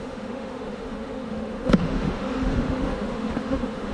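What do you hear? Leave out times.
Honeybees buzzing around an opened hive: a steady, even hum.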